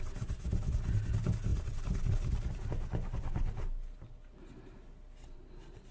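A cloth with Brasso rubbed in rapid back-and-forth strokes over a discoloured perspex radio dial glass, polishing it by hand. The rubbing stops about three and a half seconds in, leaving only faint handling ticks.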